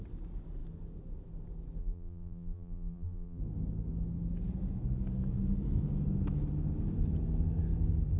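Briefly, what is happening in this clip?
Car interior rumble while driving on snow-covered roads.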